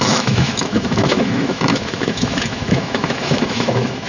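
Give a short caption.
Sharp clicks and knocks with light rustling, from gear and controls being handled inside a small plane's cabin with the engine stopped.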